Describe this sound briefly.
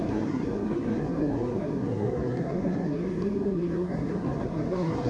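Motorcycle engines running during a group ride: the sportbike's engine holds a steady cruise with its pitch slowly drifting up and down.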